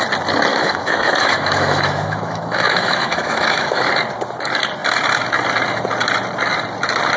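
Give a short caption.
Irregular gritty crunching on a sand-strewn asphalt road: footsteps on the grit mixed with the small wheels and training wheels of a child's bicycle rolling and rattling over it, with a few small clicks.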